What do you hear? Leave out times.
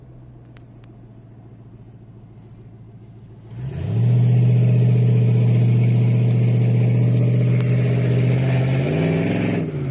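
Lexus LS400's 1UZ-FE 4.0-litre V8, with only its primary catalytic converters, heard through an open window.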